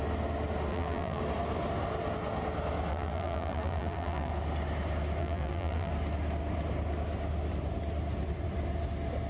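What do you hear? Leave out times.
Diesel engines of a Class 43 High Speed Train power car running under power as the train moves past the platform.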